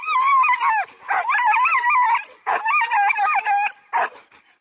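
Young German Shepherd giving long, high-pitched, wavering cries: four drawn-out ones, with a short yelp between the last two. The dog is worked up, straining on its leash toward the helper.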